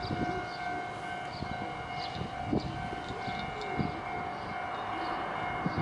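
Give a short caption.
Six-car Kintetsu limited express electric train approaching from a distance at a crawl, held to a slow speed by a preceding train on the block ahead.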